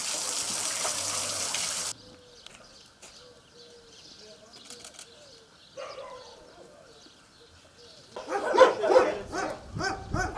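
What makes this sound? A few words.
dog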